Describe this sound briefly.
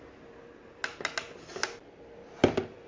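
Hard plastic fan base being handled and shifted on a wooden tabletop.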